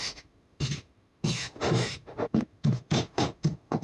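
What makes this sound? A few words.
knife chopping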